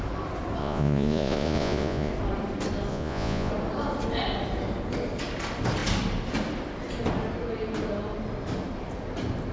Technical University, Pater noster
paternostyer in the ground floor of the Faculty of Electro/engineering.